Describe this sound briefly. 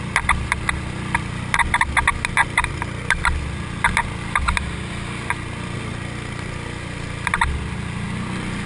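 Can-Am Renegade 800 ATV engine running steadily while the quad wades through deep water, with frequent sharp clicks and knocks coming in clusters.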